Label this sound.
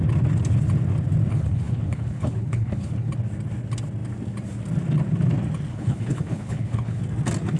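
car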